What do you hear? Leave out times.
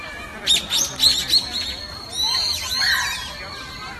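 Birds calling in the blossoming trees.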